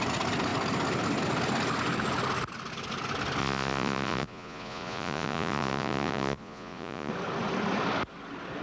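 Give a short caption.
Class 50 diesel-electric locomotive (English Electric 16-cylinder engine) pulling away under power and passing close by.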